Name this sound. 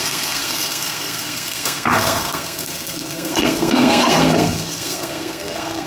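sizzling batter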